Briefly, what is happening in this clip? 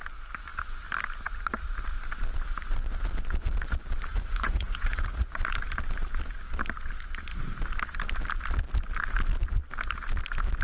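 Mountain bike descending a wet dirt trail: tyres on wet dirt and a steady wind rumble on the microphone, with frequent clicks and rattles as the bike jolts over rocks and roots.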